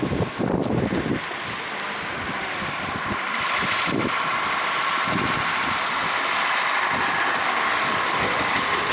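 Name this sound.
wind noise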